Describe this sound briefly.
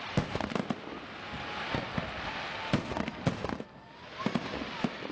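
Fireworks display: a dense crackle from crackling stars that swells and fades several times, punctuated by frequent sharp bangs of bursting aerial shells.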